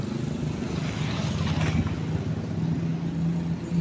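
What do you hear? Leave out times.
Road traffic passing on a highway, mostly motorcycles.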